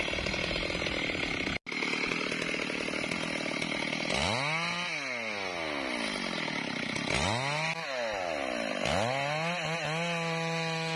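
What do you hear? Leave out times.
Two-stroke chainsaw cutting into a rosewood log under load.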